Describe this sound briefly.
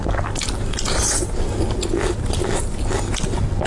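A person biting and chewing soft, fatty braised pork close to the microphone, with irregular sharp smacks, a few of them louder than the rest.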